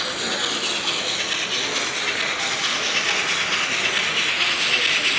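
HO-scale model steam locomotive and its wagons running steadily along the layout's track, against a steady background of hall noise. The running sound gets a little louder in the second half.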